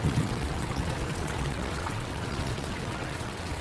Rue de la Digue, Toulouse, France - bridge 1
circulation, water, birds, water droplet, dog barking, airplane